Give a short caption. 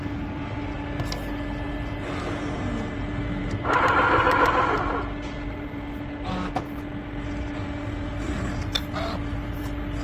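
Single-arm ABB YuMi collaborative robot running a pick-and-place cycle: a steady low hum from its drives, with occasional faint clicks.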